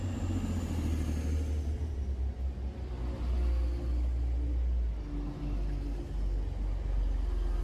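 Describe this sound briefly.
Railway trains at a station platform.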